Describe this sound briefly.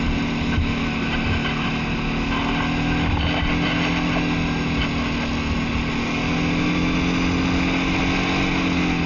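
Quad bike (ATV) engine idling.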